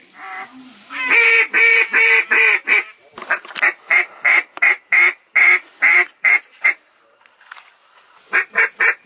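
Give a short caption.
A hunter blowing a handheld duck call in runs of quacks, calling to ducks flying over the blind. It starts with two runs of about six even, loud quacks.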